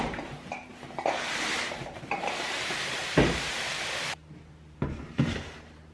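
Boxes and plastic bins being handled and set down on a wooden worktop: a few knocks, then a long rubbing scrape of cardboard and packaging that cuts off suddenly, followed by two hard thuds as plastic bins are put down.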